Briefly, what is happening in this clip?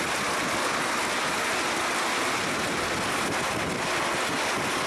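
Paris Métro MP05 rubber-tyred train running at speed through a tunnel, heard from the cab: a steady, even rolling noise that holds the same level throughout.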